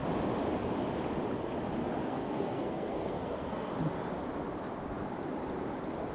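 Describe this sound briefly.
Fast mountain river rushing over rocks: a steady whitewater rush.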